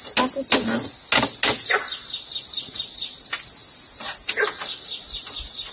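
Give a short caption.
Sharp knocks, likely from hand-tool work on the barn.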